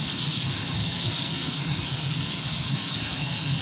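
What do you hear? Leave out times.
A vehicle engine running steadily, a constant low rumble with an even hiss over it.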